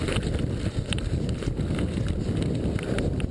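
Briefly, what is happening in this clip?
Wind buffeting the microphone of a mountain bike descending a rough dirt trail, mixed with constant rattles and knocks from the bike's frame, chain and suspension over roots and ruts.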